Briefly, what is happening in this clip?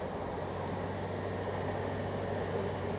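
Electric multiple unit passenger train drawing slowly into the platform, its rumble growing louder, with a steady low hum and a faint falling whine as it slows.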